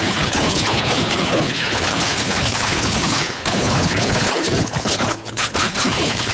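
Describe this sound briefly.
Gunfight gunfire: many rifles firing at once.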